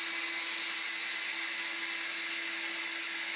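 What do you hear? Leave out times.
AEG HX6-30STM cordless handheld vacuum cleaner running steadily with a constant whine and suction hiss as its nozzle works over a doormat.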